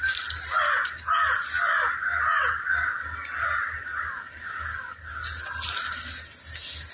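Crows cawing, a quick run of harsh caws about half a second in, then fainter calls trailing off.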